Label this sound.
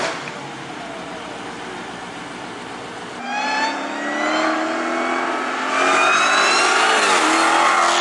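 car engine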